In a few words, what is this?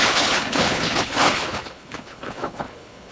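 moss rustling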